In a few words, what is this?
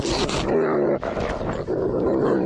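dog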